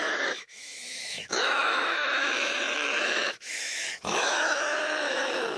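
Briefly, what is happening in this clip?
A child's voice making monster roars and growls in short, abrupt bursts.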